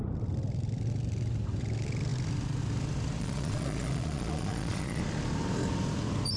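A motor vehicle engine running steadily, a low even hum with no change in speed.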